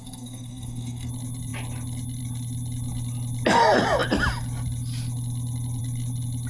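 A person coughing once, about three and a half seconds in, over a steady low hum.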